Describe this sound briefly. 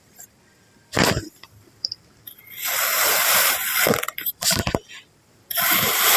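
Kinetic sand being pressed into a metal cookie cutter, scraped and sliced with a knife.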